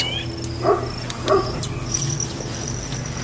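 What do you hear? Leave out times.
Outdoor animal sounds.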